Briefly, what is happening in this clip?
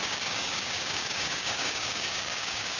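Ground tomato, ginger and green chilli paste sizzling in hot oil in a steel kadai, having just been poured in.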